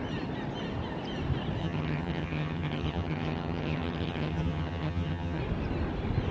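Outdoor ambience of many small birds chirping and twittering, with one longer thin whistle about two and a half seconds in, over a steady low rumble.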